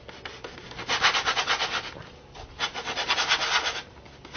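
Plastic pie crust cutter being twisted and ground down through pie dough against a wooden board: two rasping bursts of about a second each, made of rapid, even scraping strokes.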